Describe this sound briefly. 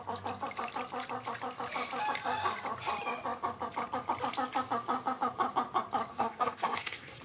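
Animal calling.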